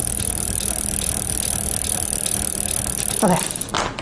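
Steady hiss with a faint low hum, a constant background noise that cuts out suddenly near the end. A woman says "okay" just before it stops.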